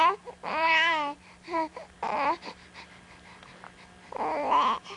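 A young baby cooing and babbling in short vocal bursts, her early pre-speech sounds; a half, about a half seconds in, wobbles up and down in pitch. A lull of over a second comes before a last coo near the end.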